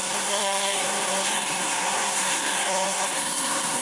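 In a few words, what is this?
brush cutter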